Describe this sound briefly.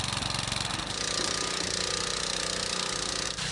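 Small petrol engine of a portable motor pump running steadily with a fast, even pulsing beat, driving water through the hose.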